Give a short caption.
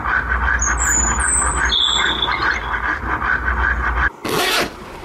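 Toothbrush scrubbing teeth in quick back-and-forth strokes.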